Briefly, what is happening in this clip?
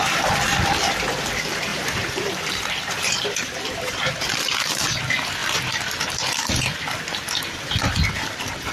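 Water splashing and churning as fish thrash in a landing net drawn through shallow water. Later it turns quieter, with scattered wet slaps and taps of netted fish flapping against each other and the mesh.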